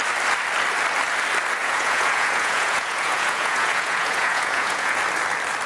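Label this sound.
audience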